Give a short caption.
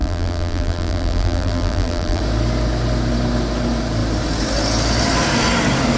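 Road traffic ambience: a steady low rumble of motor traffic.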